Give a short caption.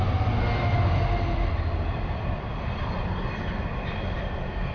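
Freight train passing close by: a steady, loud rumble of wagons rolling on the rails, with thin high wheel squeals and occasional clicks.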